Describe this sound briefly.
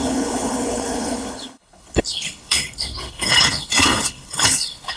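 A handheld gas torch clicks.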